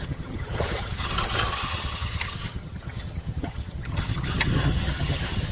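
Wind buffeting the microphone on a drifting canoe, with water swishing and lapping against the hull in two stretches of hiss.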